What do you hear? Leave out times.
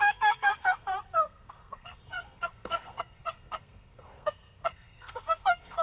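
Turkey calling.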